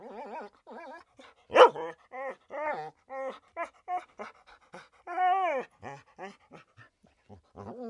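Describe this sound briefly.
A puppy whining and whimpering quietly, in a string of short high cries that bend in pitch.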